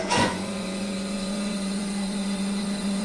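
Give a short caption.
Hydraulic waste-paper baling press running: its motor and hydraulic pump hum steadily, the tone shifting as the control levers are worked and the pump takes up load.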